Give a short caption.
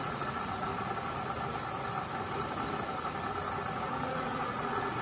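Insects singing outdoors: a steady, high-pitched, rapidly pulsing chorus.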